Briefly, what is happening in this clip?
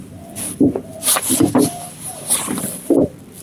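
Small pieces of pallet wood knocking and scraping on a workbench as they are handled and set in place: a string of short, irregular knocks with brief scraping sounds between them.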